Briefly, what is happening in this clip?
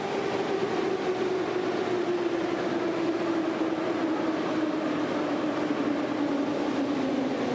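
Moscow Metro train running in an underground station.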